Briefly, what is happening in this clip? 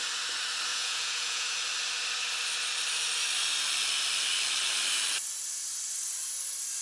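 Angle grinder with a thin cutoff wheel cutting down the nose housing of a GM starter motor.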